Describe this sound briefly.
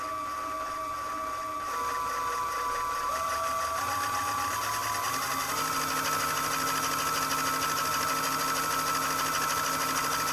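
Small LEGO Power Functions M electric motor spinning the fan of a LEGO 747 jet-engine model.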